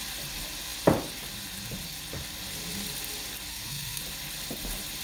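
Pork and sliced onions sizzling steadily in a stainless steel wok, with one sharp knock about a second in.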